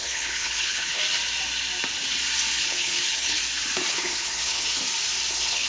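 Chunks of raw pork roast sizzling in hot oil in an Instant Pot on its sauté setting as they go in to brown: a steady frying hiss. A few light clicks from the knife scraping the pieces off the cutting board.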